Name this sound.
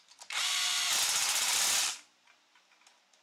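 power tool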